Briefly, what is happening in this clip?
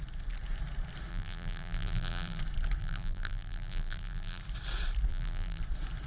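Snowboard sliding and carving on packed snow, a scraping hiss, with wind rumbling on the pole-mounted GoPro Hero3's microphone.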